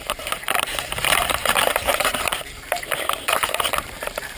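Footsteps crunching through dry grass, dead leaves and twigs, an irregular run of sharp crackles and snaps that thins out near the end.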